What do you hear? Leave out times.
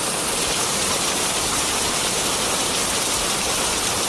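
Steady rain drumming on a tin roof.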